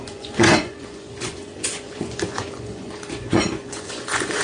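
Dishes and cutlery clattering on a table while fried pork is torn apart by hand: a sharp loud knock about half a second in, another about three and a half seconds in, and small clicks between.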